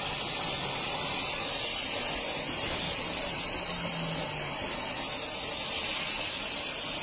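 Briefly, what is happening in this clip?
Plasma cutting torch on a homemade CNC plasma table cutting through steel sheet: the arc and its air jet make a steady hiss.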